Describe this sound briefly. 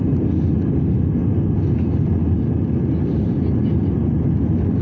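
Steady, loud low rumble of engine and rolling noise inside the cabin of an Airbus A320-200 moving along the ground before takeoff.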